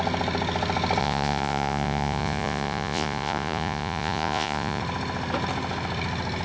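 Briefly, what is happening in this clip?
Caterpillar hydraulic excavator's diesel engine running under load as it digs.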